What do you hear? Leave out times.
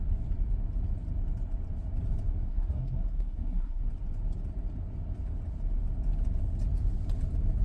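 Rexton Sports pickup driving off-road.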